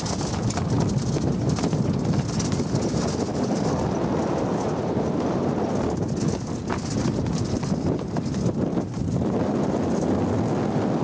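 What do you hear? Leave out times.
A sailboat's sail flapping in strong wind: a dense run of irregular slaps over wind noise on the microphone.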